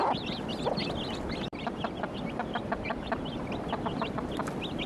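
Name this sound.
chicken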